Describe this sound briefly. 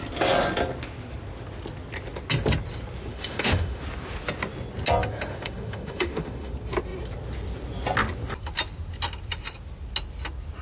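Hand tools and steel suspension and brake parts clinking and knocking at a car's bare rear wheel hub, in scattered clicks and knocks.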